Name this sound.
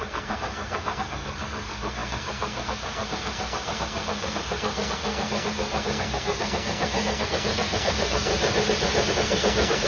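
steam locomotive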